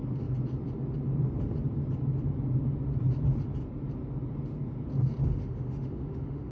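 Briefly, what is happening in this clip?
Steady low drone of a car's engine and road noise heard from inside the cabin while driving.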